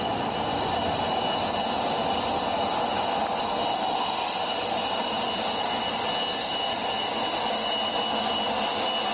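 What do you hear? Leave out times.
Boeing 737-200's Pratt & Whitney JT8D turbofan engines running steadily as the jet rolls past, a loud rushing jet noise with a steady high-pitched whine over it.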